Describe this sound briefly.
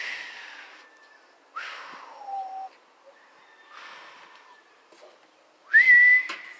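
A person imitating an eagle's cry with breathy, whistled calls: about four short cries, one gliding down in pitch.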